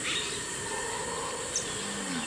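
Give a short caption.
Natural field ambience with many birds calling: short, scattered chirps and whistles over a steady background hiss.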